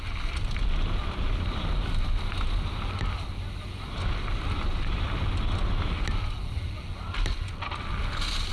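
Wind rumble over a GoPro on a downhill mountain bike in motion, with the bike rattling over rough ground and a few sharp knocks from hard hits.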